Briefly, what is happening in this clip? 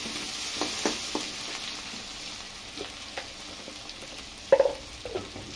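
Cubed new potatoes and onion frying in oil in a blackened kadai, a steady sizzle that slowly dies down as the flame is turned to medium-low.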